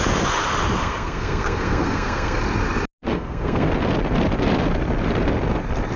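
Wind rush and buffeting on the microphone of a moving motorcycle, with engine and road noise underneath. It cuts out completely for a split second a little before halfway through.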